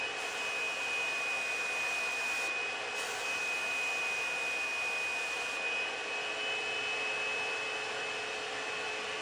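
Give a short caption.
Fuji Semi-PRO 2 HVLP spray system's turbine running steadily, a vacuum-like motor whine with a steady high tone, as it blows air through the hose and spray gun while paint is sprayed.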